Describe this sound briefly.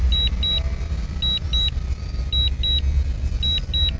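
Drone remote controller sounding its lost-signal warning.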